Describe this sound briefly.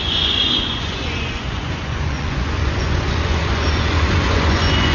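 Busy road traffic heard from a moving motorbike: vehicle engines running and tyres on the road.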